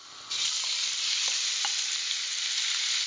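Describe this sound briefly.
Garlic and seafood (shrimp, squid, mussels) sizzling in hot oil in a stainless steel frying pan, stirred with a wooden spoon that clicks and scrapes against the pan.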